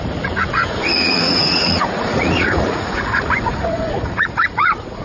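Shallow surf washing around the legs, with several short, high-pitched cries over it: one held cry about a second in, and a quick burst of rising squeals near the end.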